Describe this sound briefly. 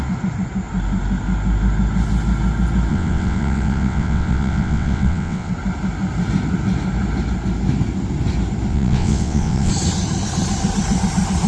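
Diesel engine of a standing passenger train idling with a steady, rapid throb.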